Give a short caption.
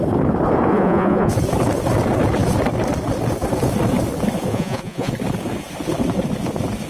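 Wind buffeting a helmet-camera microphone on a mountain bike descending a dirt trail, with scattered knocks and rattles from the bike over rough ground.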